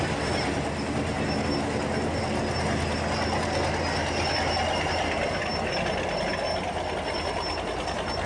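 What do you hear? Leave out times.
Classic Chevrolet muscle cars' V8 exhausts rumbling steadily as they crawl past one after another at walking pace.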